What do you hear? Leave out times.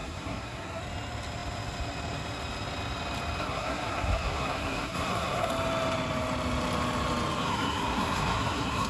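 Whine of a 1/14-scale Tamiya RC semi truck's electric motor and gearbox as it drives towing a boat trailer on wet pavement, the pitch slowly rising and falling with its speed.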